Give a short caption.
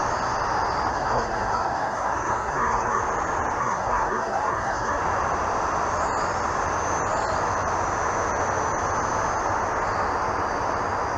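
Visuo X809HW toy quadcopter flying, its motors and propellers giving a steady buzz with a high whine that wavers up and down in pitch.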